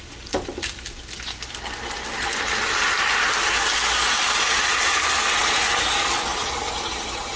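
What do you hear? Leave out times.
Blended guajillo, morita and chile de árbol sauce being poured into a hot pan of seared beef chops: scattered pops.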